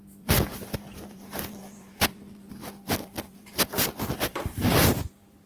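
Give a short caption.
Handling noise from a handheld phone being moved about.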